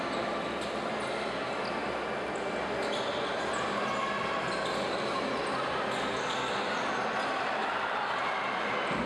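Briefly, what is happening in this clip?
Basketball game in an arena: a steady din of crowd noise filling the hall, with the ball bouncing on the hardwood court and sneakers squeaking in short high chirps.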